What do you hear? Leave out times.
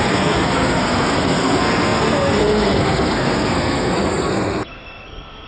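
Fast-flowing floodwater rushing down a street.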